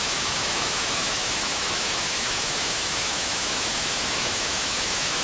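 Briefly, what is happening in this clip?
Loud, steady hiss like static over the audio track, with faint voices buried beneath it.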